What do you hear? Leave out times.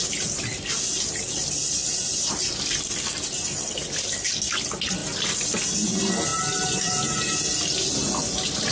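Kitchen tap running, water splashing onto a cast iron wok and into the sink as the wok is rinsed, with a few light knocks.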